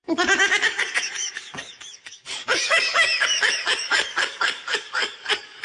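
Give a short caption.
High-pitched laughter in three runs of quick, pulsing giggles.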